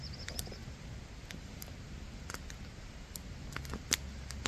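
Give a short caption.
Wood fire crackling, with irregular sharp snaps and pops over a low rumble.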